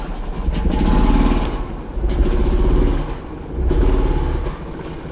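Dirt bike engine revving up and dropping back in three swells, each about a second long, as the throttle is worked to hold a wheelie.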